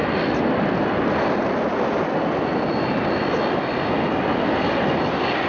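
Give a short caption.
McDonnell Douglas MD-11's three jet engines at takeoff thrust as the trijet lifts off and climbs away.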